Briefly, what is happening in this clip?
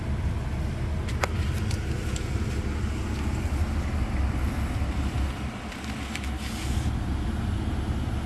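A Ram 2500's 6.7-litre Cummins inline-six turbodiesel idling steadily in Park, heard as a low rumble from inside the cab.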